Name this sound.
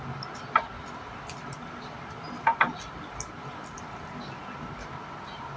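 food handling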